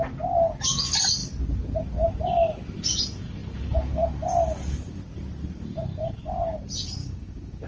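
A dove cooing faintly, a phrase of two or three short notes repeated about every two seconds, with a few brief high chirps in between.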